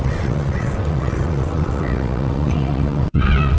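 Wind rumbling on the microphone, a steady low rumble. After a cut near the end comes a brief crow-like caw.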